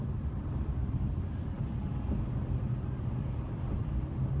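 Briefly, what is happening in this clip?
Steady low road rumble and tyre noise of a car driving at highway speed, heard from inside the cabin.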